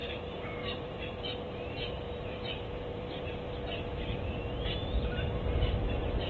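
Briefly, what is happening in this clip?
Outdoor bush ambience.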